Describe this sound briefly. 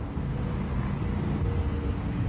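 A low, uneven outdoor rumble of background noise, with no distinct events.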